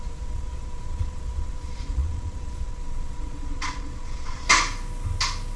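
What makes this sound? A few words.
tripod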